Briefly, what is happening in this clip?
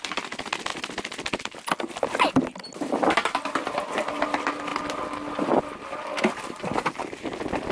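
Footsteps and the clicks and knocks of handling as someone walks carrying the camera.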